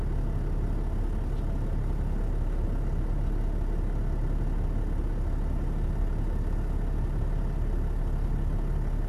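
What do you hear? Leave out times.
Diesel engine of an MCI D4000 transit coach, a Detroit Diesel Series 60, running steadily at an even level, heard from on board the bus.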